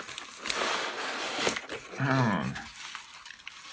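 Paper and cardboard rustling and crinkling as a padded paper mailer is slid out of a cardboard shipping box, followed about two seconds in by a short vocal sound from the person.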